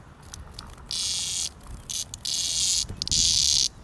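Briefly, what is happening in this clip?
Cicadas buzzing in a steady high-pitched drone that cuts out briefly now and then.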